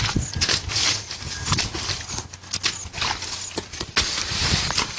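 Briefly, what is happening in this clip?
Long-handled hoe chopping and scraping into wet mud and gravel of a stream bed: about ten irregular sharp knocks with soft sloshing between them.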